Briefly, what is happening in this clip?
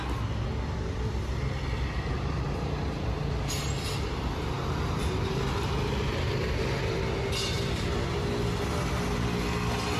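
City street traffic: a steady low rumble.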